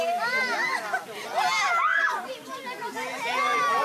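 Children's high-pitched, excited voices: squeals and chatter that come and go.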